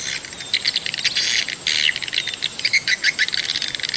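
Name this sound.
birds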